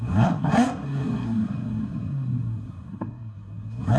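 Supercharged 6.2-litre Hemi V8 of a Dodge Charger Hellcat, with factory mid mufflers and the rear resonators deleted, blipped from idle: the pitch rises fast to a loud blare, then the revs fall back to a steady idle. A second blip starts near the end.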